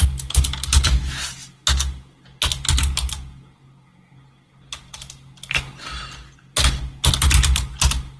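Computer keyboard being typed in several short bursts of keystrokes with pauses between them, over a faint steady low hum.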